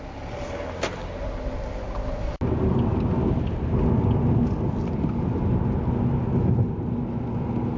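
Steady road and engine noise inside a car's cabin at motorway speed, a low rumble with a faint steady hum, starting abruptly about two and a half seconds in. Before that, a quieter noisy background with a single click about half a second in.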